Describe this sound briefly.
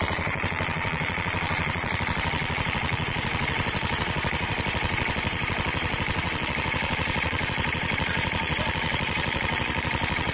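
Single-cylinder diesel engine of a two-wheel walking tractor (power tiller) running with a rapid, even chugging beat while it works through paddy mud.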